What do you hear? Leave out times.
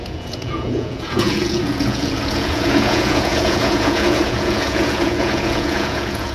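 2015 VitrA wall-hung toilet flushing automatically on its sensor.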